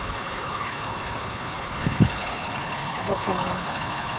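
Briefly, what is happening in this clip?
Steady hum of road traffic and vehicles around a roadside parking lot at night.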